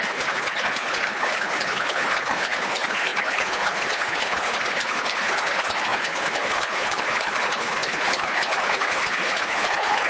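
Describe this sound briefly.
Concert hall audience applauding at the close of an orchestral and choral performance.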